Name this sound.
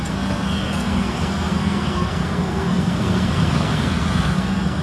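road traffic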